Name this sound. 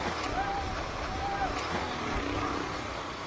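motorcycle engine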